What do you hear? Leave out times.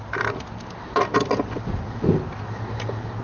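A few light clicks and knocks of a steel lag bolt and ratchet socket being handled as the socket is set on the bolt head.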